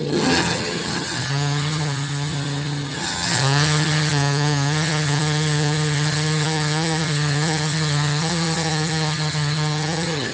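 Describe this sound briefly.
Newwest Professional 588 two-stroke petrol chainsaw cutting through a fallen coconut palm trunk at full throttle.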